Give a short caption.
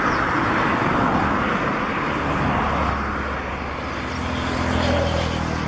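Steady vehicle engine and road noise.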